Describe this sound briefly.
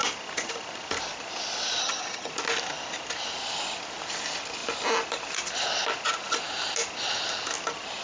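Jigsaw puzzle pieces being picked up off a table and pressed into a puzzle tray: irregular light taps and clicks.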